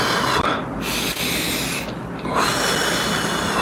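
A man breathing deeply and audibly as part of a respiratory exercise: three faint, hissing breaths in and out, the first at the start, the second about a second in, the third running from about two and a half seconds to near the end.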